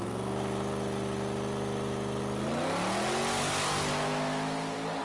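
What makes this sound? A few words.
car engine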